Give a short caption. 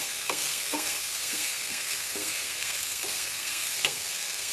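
Chopped onions, green chillies, spices and coconut frying in hot oil in a pan, a steady sizzle.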